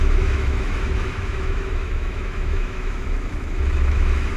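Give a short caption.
Kawasaki KLR 650's single-cylinder engine running at a steady cruise, with heavy wind buffeting on the microphone and tyre noise on gravel.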